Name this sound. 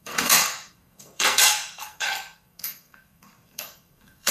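screwdriver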